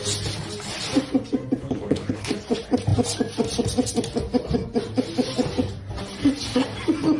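A person laughing hard in a long run of quick, even pulses, about four or five a second. It starts about a second in, breaks off briefly, and picks up again near the end.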